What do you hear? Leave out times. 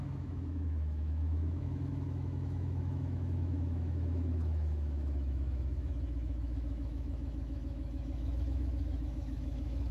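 Classic Ford F-series pickup's engine running at low speed as the truck is driven in and pulled up close, its pitch rising and falling and the sound growing louder as it nears.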